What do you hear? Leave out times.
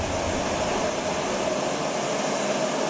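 Steady rush of water pouring through a small concrete spillway, an even, unbroken noise.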